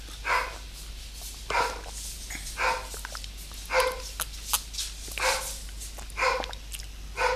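A dog barking in single barks, about once a second, some seven barks in all.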